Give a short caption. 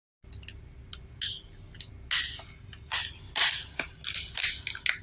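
Clear plastic protective film being peeled off a new smartphone, with a dozen or so sharp, irregular crackles and clicks from the film and the handling of the phone. A faint steady hum lies underneath.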